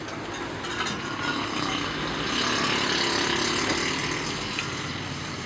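A motor vehicle's engine running, growing louder to a peak mid-way and then fading.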